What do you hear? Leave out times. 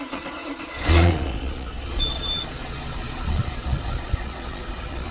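Volvo Penta 5.7 V8 inboard engine starting from cold.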